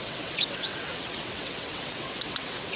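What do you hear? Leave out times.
Small songbirds calling: scattered short, high-pitched chirps and sharp ticks, some in quick pairs, over faint background hiss.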